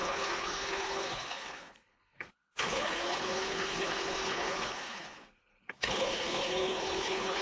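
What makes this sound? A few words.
starter motor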